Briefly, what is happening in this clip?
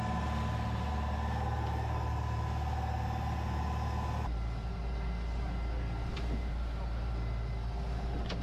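Boat engine running steadily at speed under way through choppy water, a loud continuous drone with a few short knocks from the hull.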